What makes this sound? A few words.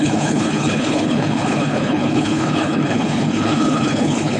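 engine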